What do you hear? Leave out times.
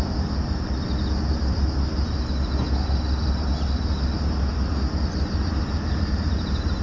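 Outdoor ambience: a steady low rumble, with a faint high hiss and a couple of brief bird chirps.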